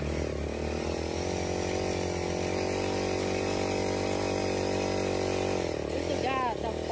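Small engine driving a high-pressure sprayer pump, running steadily while the turbo-head spray wand shoots a jet of water. A woman's voice comes in near the end.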